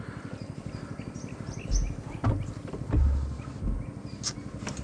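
Dull low thumps and knocks on a wooden boat, the loudest about three seconds in, followed by a couple of sharp clicks.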